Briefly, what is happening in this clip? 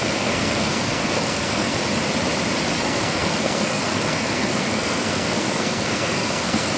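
Waterfall: a steady, unchanging rush of falling water.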